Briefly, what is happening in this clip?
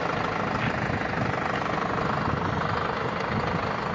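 Diesel engines of a farm tractor and a van running as the tractor tows the stuck van on an ice road with a tow strap, with a few louder surges from the engines working harder.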